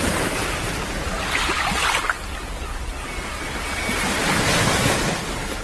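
Wind rushing over the microphone with lake water lapping, swelling and easing in gusts over a steady low rumble.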